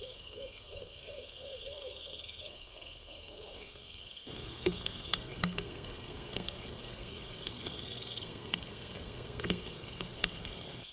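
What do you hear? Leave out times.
Night insects, crickets or bush crickets, chirping in evenly repeating high-pitched pulses, with scattered faint clicks and rustles.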